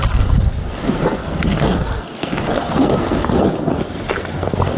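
Creek water splashing and sloshing in irregular strokes as a small hooked trout is reeled in and landed, with wind rumbling on the microphone.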